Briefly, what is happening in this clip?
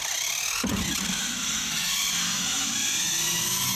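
Toy RC off-road car's small electric motor and gears whining as the car drives and tumbles over the grass.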